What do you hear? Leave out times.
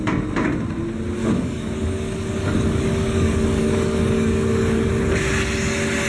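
Sawmill log-handling conveyor line running.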